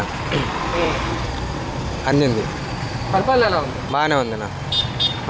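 A man talking in short spells over a steady low rumble of street traffic and vehicles.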